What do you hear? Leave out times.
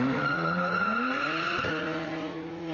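BMW M performance car accelerating hard through the gears. Engine pitch climbs and drops sharply at each of four upshifts.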